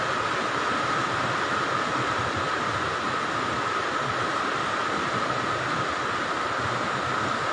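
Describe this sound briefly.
Steady, even rushing of a flooded river torrent of muddy brown water running through vegetation, unchanging throughout.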